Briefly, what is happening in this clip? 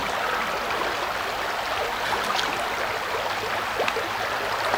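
Shallow stream running over stones, a steady burbling of water.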